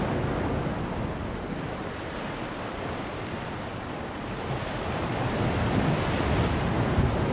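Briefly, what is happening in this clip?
Ocean waves surging and washing in.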